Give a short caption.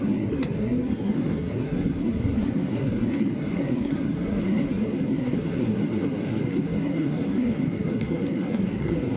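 Steady cabin rumble of a Boeing 737-800 rolling on the ground after landing, its engines and wheels making a low, even roar. A few faint ticks come through now and then.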